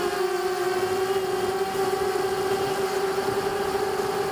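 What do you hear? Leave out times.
FPV racing quadcopter's brushless motors and propellers whining steadily close to the onboard camera. The pitch dips and swings back up briefly a few times as the throttle changes.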